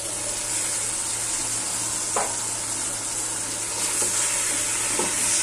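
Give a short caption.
Raw banana pieces in masala sizzling as they fry in a metal kadai, with a metal spatula scraping and stirring them.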